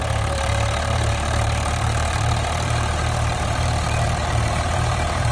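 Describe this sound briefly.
Swaraj 855 tractor's three-cylinder diesel engine running steadily under load, driving a tractor-drawn straw reaper through the PTO. The reaper adds a steady mechanical whine over the engine's deep running sound.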